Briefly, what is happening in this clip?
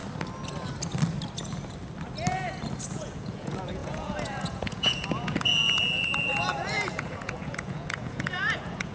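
Small-sided football match on a hard outdoor pitch: players shouting to each other and the ball being kicked several times.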